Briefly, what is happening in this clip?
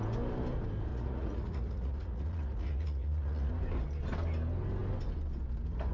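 Off-road-prepared Mitsubishi Pajero's engine running steadily at low revs as it crawls along a rough forest track, with a few sharp knocks and rattles from the body and suspension over the bumps.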